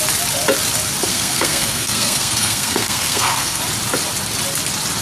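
Sliced sea snail and garlic sizzling in hot oil in a frying pan while being stirred with a wooden spatula, which knocks and scrapes against the pan a few times.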